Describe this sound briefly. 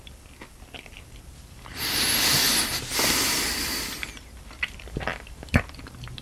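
A man quietly chewing a piece of communion bread with his mouth closed.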